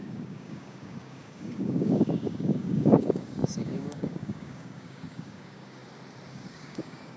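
Wind buffeting a phone's microphone on a rocky seashore, with a louder, rumbling stretch of buffeting about one and a half to three and a half seconds in before it settles to a steady low rush.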